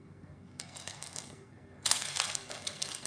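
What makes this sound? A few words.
clicking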